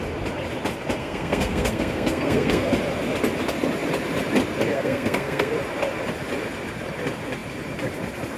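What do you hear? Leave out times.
Narrow-gauge Kalka–Shimla train running, heard from a carriage window.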